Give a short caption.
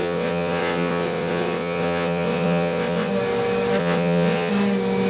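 DeWalt random orbital sander with 220-grit paper running on a rusty band saw table, together with a shop vac sucking up the rust dust through a hose held beside it: a steady whine over a hiss.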